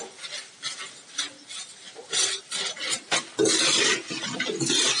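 Perforated steel skimmer scraping and clinking against a stainless steel pan while tossing fried raw banana strips to coat them in spices, in irregular strokes that get busier about two-thirds of the way through.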